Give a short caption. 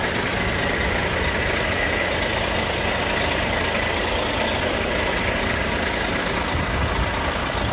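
Scania P380 truck's diesel engine idling steadily.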